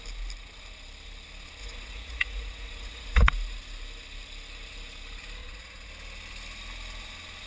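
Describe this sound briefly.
Dual-sport motorcycle riding over a rough dirt trail: a steady low rumble of engine and riding noise, broken by three sharp knocks as the bike and camera jolt over bumps.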